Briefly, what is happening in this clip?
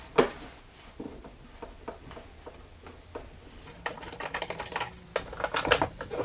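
Plastic clicks, knocks and rattles of a Samsung canister vacuum cleaner's housing being opened and taken apart by hand, parts set down on a wooden bench.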